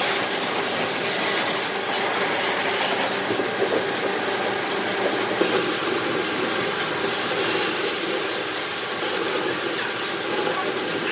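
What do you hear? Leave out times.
A motor-driven workshop machine running steadily with a constant humming tone.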